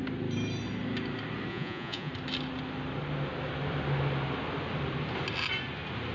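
Motorcycle engine running steadily, with a few sharp clicks over it.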